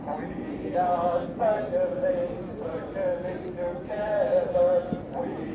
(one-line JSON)
{"title": "Occupy Vienna, Heldenplatz", "date": "2011-10-15 12:30:00", "description": "100 people singing together on Heldenplatz.", "latitude": "48.21", "longitude": "16.36", "altitude": "177", "timezone": "Europe/Vienna"}